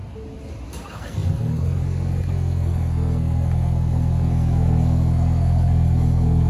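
2024 Ford Ranger's 2.3L EcoBoost four-cylinder engine catching about one and a half seconds in and then idling steadily, heard close at the tailpipe.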